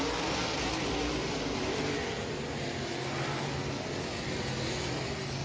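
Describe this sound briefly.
A pack of dirt-track race cars running hard around the oval, several engines at once, their pitch wavering up and down as they power through the turns and down the straights.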